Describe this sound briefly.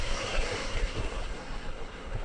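Corded angle grinder with its disc cutting into the steel frame of a shopping cart: a continuous grinding screech, broken by a few short pauses as the disc comes off the metal and the motor speed dips and rises.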